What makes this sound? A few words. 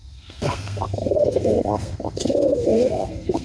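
pigeon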